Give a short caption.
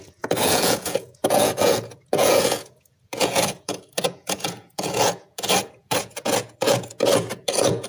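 A metal spoon scraping thick frost off a freezer's walls.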